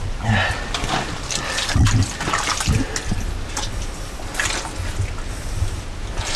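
Mud and water squelching and sloshing with scuffs as a person crawls through a muddy tunnel, with one heavy thump about one and a half seconds in.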